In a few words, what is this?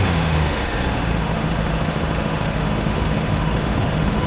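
car engine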